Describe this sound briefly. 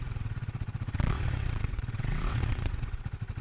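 KTM Duke 390's single-cylinder engine through its stock exhaust, idling steadily.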